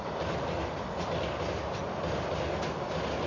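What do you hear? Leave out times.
EH500 electric locomotive hauling a long container freight train over a steel railway bridge.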